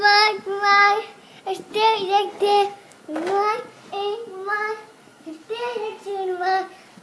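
Young girl singing unaccompanied in a child's voice, a run of short held notes in phrase after phrase with brief pauses between.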